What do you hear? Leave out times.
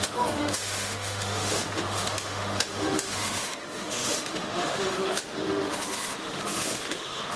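Automatic liquid sachet packing machine running.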